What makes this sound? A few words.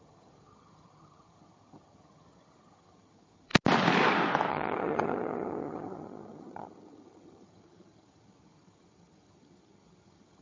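rifle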